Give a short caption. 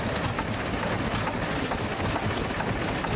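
Vintage stationary engines, a Lister among them, running together: a steady, fast mechanical clatter with no let-up.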